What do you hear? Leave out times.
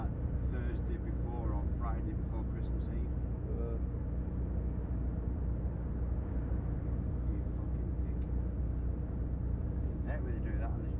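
Inside a lorry cab on the move: a steady low drone of the diesel engine and road noise, with a constant hum.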